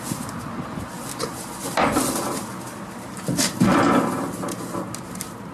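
Goat knocking against the wooden boards of its shed: a sharp knock a little over one and a half seconds in, then a louder knock about three and a half seconds in with a short ringing tail.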